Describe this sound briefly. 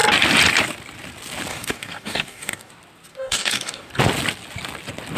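Dry kindling being handled: bark strips and sticks crackling and clattering in several irregular bursts.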